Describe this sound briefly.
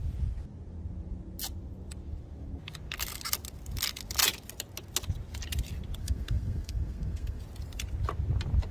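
Duct tape being handled and applied over a headlight.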